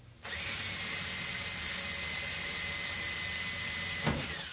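Cordless drill running at a steady speed with a high whine, drilling a bolt hole through the urethane bumper cover and the fender-well sheet metal. About three and a half seconds in there is a knock and the whine dips, and the drill stops shortly after.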